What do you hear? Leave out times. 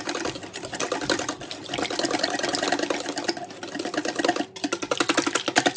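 A wire whisk beating raw eggs in a stainless steel bowl.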